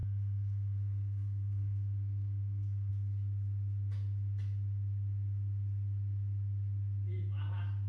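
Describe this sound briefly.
Loud, steady low hum with a few fainter tones above it, unchanging throughout.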